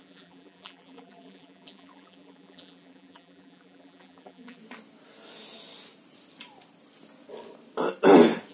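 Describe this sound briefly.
Mouth sounds of a man eating rice and curry by hand.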